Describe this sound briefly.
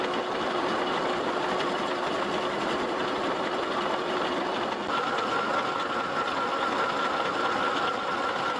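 Power hacksaw cutting through a mild-steel bar with even, rhythmic strokes. After a cut, a metal lathe runs steadily while turning the steel axle bar down to diameter.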